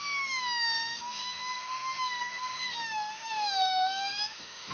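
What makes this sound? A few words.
router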